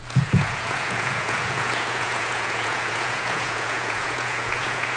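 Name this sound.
applause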